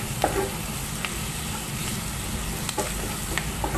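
Chopped onions and capsicum with spice powders sizzling in oil in a non-stick kadai while being stirred with a spatula: a steady frying hiss with scattered light taps and scrapes of the spatula against the pan.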